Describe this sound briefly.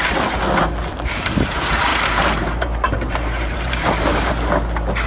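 An asphalt rake and lute drag and scrape through loose hot asphalt mix, a gritty scraping and crunching of stones, over a steady low machine hum.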